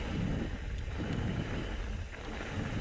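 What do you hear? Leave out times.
Wind rushing over a mountain bike's action-camera microphone as the bike rides dirt singletrack, with the tyres rolling and the bike clicking and rattling over rough ground.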